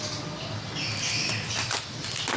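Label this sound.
birds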